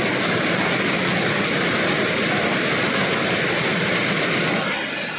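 Waterfall water rushing and splashing over rock close to the microphone, a steady loud roar of white water that drops noticeably in level about four and a half seconds in.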